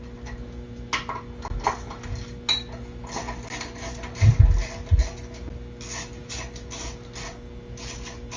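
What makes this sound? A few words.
ratchet wrench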